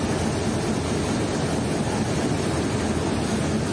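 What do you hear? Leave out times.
The MV Tasrif 1 river passenger launch's diesel engines running hard under way, mixed with the rush of propeller wash churning at the stern; a steady, heavy drone with no letup.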